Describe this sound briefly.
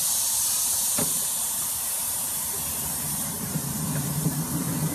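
7¼-inch gauge miniature steam locomotive, a model of a BR Britannia-class Pacific, running with a steady hiss of steam and the rumble of the train on the rails.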